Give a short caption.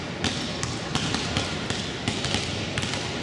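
Basketballs bouncing on a hardwood gym floor in irregular thuds, with a few brief sneaker squeaks, over the steady din of a gymnasium during a game.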